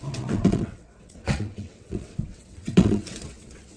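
Four-week-old Australian Labradoodle puppies whimpering and whining in a series of short separate bursts, the loudest about three seconds in.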